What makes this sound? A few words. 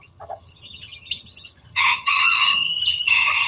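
rooster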